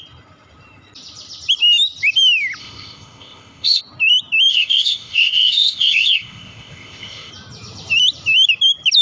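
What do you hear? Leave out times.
Oriental magpie-robin singing in full voice.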